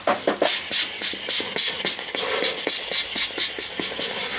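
Quick series of short hissing puffs, about four to five a second, from air being blown in bursts to clear dust off a hard drive's underside and contacts.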